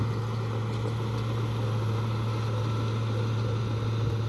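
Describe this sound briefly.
Diesel engine of heavy construction machinery running steadily with a deep, even hum.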